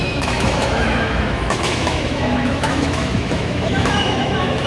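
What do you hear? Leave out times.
Badminton play in an indoor court.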